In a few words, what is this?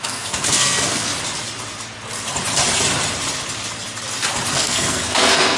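packing machine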